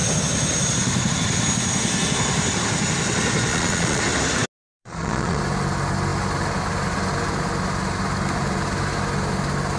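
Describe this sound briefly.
CH-47 Chinook tandem-rotor helicopter flying low past.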